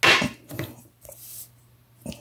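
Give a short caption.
Baseball cards being handled.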